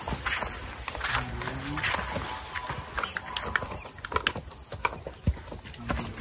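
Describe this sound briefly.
Hooves of a ridden mare clip-clopping on a sandy dirt track as she is shown moving at her gait.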